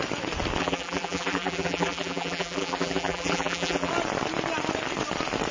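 Heavy rain falling steadily, a dense run of individual drops striking close by over a constant hiss.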